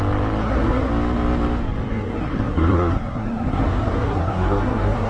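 Yamaha XT660R's 660cc single-cylinder four-stroke engine running under way through Akrapovič titanium exhausts, pulling steadily. Its pitch drops briefly about one and a half seconds in and climbs again as the throttle comes back on.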